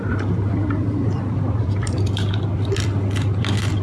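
Hard plastic parts of a Bandai Super Minipla Jet Garuda model kit being handled and fitted together: light clicks and rattles, with several sharper clicks in the second half, over a steady low hum.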